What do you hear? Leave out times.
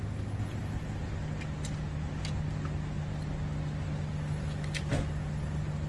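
A nearby motor vehicle's engine running steadily.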